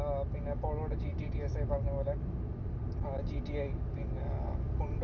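A man talking over the steady low rumble of a moving car, heard from inside the cabin.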